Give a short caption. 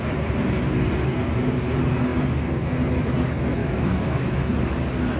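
Steady low rumble of distant engines and city traffic, with a low hum running through it.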